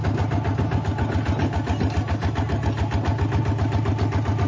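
Two-wheel walking tractor's single-cylinder diesel engine running steadily under way, with an even, fast pulsing beat from its firing strokes.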